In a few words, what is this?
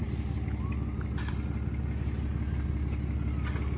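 vehicle engine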